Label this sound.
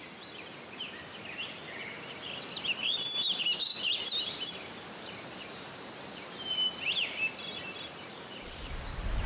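songbirds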